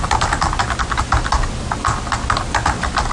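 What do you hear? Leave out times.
Typing on a computer keyboard.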